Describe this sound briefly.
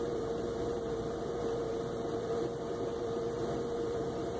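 A steady mechanical hum with one strong pitched tone.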